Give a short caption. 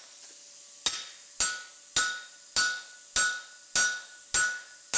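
Hammer blows on a rivet snap, closing a hot rivet through the joint of a pair of steel tongs on the anvil.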